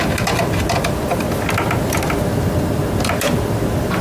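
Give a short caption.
Scattered small clicks and scrapes of a screwdriver turning the terminal screw of a GFCI receptacle and the device being handled, with a few louder clusters of clicks.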